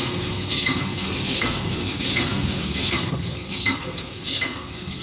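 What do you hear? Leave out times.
Automatic gyoza-making machine running.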